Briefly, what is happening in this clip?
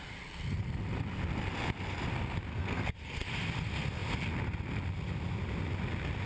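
Jump-plane engine and propeller drone inside the cabin with the door open, a steady low rumble.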